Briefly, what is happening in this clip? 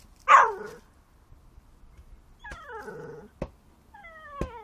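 Whippet yelping while play-wrestling.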